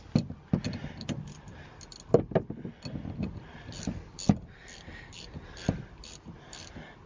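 Ratchet wrench clicking in irregular bursts, with metal clinks and knocks, as a 17 mm nut is worked on top of the rear strut's upper mount. The nut will not tighten: the strut shaft turns with it.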